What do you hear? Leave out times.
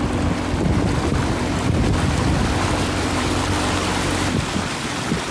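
Small boat's outboard motor running at low speed, a steady hum, with water rushing along the hull and wind on the microphone.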